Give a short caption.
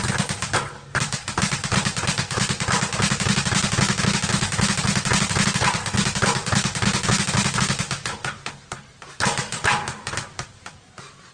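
Speed bag being punched in fast, rhythmic runs of rapid rattling strikes against the rebound board.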